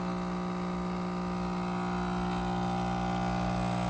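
Magnehelic saxophone leak tester's small air pump running with a steady hum, drawing air through a saxophone that has all its pads closed for a seal test.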